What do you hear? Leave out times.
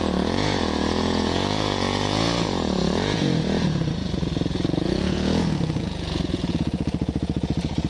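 Dirt bike engine revving up and down repeatedly as it is ridden.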